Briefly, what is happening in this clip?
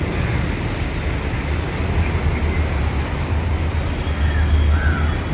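Crows cawing now and then.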